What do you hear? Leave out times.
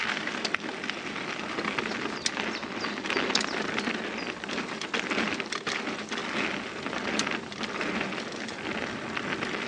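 Mountain bike riding fast down a dirt and loose-gravel trail: steady tyre noise on the ground with frequent sharp clicks and rattles from the bike.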